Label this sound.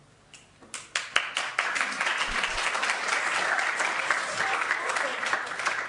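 applause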